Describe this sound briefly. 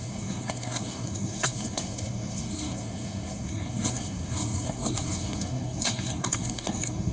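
Hands digging and scooping wet mud out of a hole, with scattered short sharp clicks and pats over a steady low background noise.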